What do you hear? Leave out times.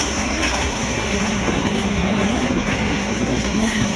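Ganz Árpád railbus passing by with its diesel engine running and its wheels clicking over rail joints.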